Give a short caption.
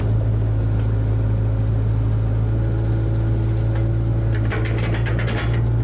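Hitachi ZAXIS 75UR hydraulic excavator's diesel engine running steadily under load, heard from inside the operator's cab. In the later part there are several short rasping bursts and knocks as the machine digs.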